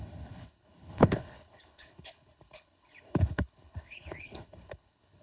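Pet parakeet giving short high chirps and one brief warbling call midway, among a few sharp thumps and knocks, the loudest about half a second in.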